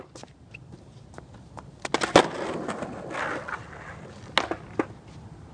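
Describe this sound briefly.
Skateboard on asphalt: wheels rolling in short runs, with sharp tail pops and the board clacking and slapping onto the pavement again and again as half cab flips are tried. On the last attempt the board comes down upside down.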